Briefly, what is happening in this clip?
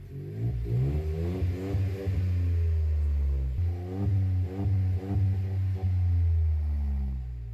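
Skoda Rapid TSI's turbo petrol engine breathing through free-flow pipes and an HKS exhaust muffler, revved in repeated blips, the pitch climbing and falling back, with a steady idle between the revs.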